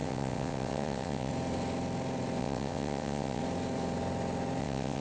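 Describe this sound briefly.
Piper Arrow's piston engine and propeller running steadily at full takeoff power through the takeoff roll and climb-out, heard inside the cockpit.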